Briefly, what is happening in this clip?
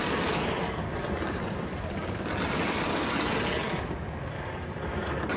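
Fireworks: a dense, continuous rushing roar of launches and bursts.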